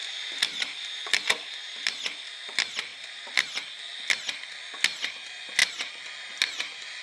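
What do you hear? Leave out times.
DEWALT DCF620 18V brushless collated drywall screw gun driving screws one after another into plasterboard on timber.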